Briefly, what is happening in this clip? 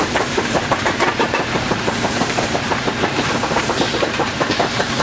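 A machine clattering rapidly and irregularly.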